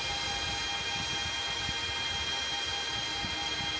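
Full-size ASIC Bitcoin miners running, their high-speed cooling fans making a steady rush of air with several high, steady whining tones on top.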